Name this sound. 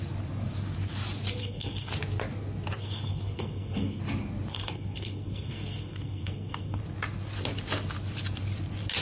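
plastic wrap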